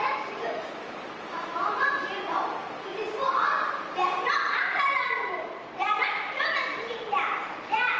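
Children's voices speaking and chattering.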